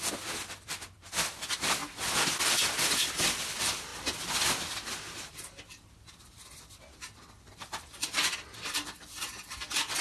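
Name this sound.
plastic packaging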